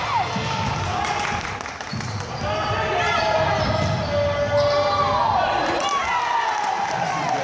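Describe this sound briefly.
Basketball game in a gym: the ball bouncing on the hardwood floor and sneakers squeaking as players run, over continuous crowd chatter and shouts.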